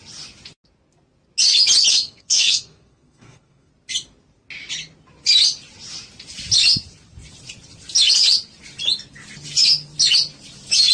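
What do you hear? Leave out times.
Lovebirds chirping, the calls of birds in breeding condition ready to mate.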